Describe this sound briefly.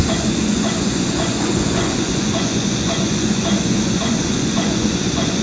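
Steady hiss and low hum of operating-room equipment.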